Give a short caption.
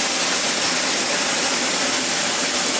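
CNC milling machine cutting tough-pitch copper with a 3 mm carbide end mill at 5,300 rpm in a long-flute roughing pass: a steady hiss with a faint low hum under it, unchanging throughout.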